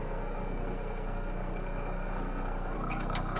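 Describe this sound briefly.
A John Deere compact tractor's engine idling steadily.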